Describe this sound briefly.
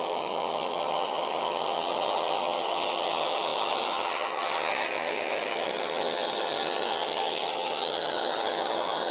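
Kärcher SC 4 EasyFix steam cleaner hissing steadily as steam jets from its cloth-padded hand nozzle, which is worked over a fabric car door panel.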